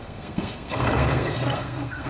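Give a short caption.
Scattered sharp knocks of wooden boards being handled and set against wooden wall studs, with a few faint caws in the background.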